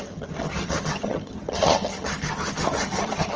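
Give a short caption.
A stiff hand brush scrubbing the canvas side of a slip-on Vans shoe in rapid back-and-forth strokes.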